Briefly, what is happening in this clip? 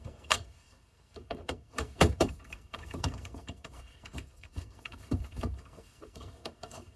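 Screwdriver work on a wall-mounted RV thermostat as it is unscrewed and pulled off the wall: irregular clicks, scrapes and small knocks of metal on plastic, with a few sharper knocks.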